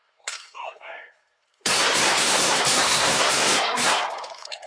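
Police gunfire: a burst of many rapid gunshots from several officers' guns, running together for about two seconds, then dying away, after a brief shout.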